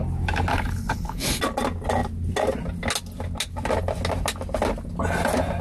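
Dishes, food containers and utensils being handled during a meal: an irregular run of light clicks and knocks, over a steady low hum.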